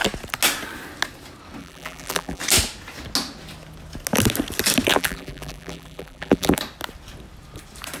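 Scattered handling noises close to the microphone: irregular crinkling and sharp clicks or taps, about a dozen short sounds in small clusters.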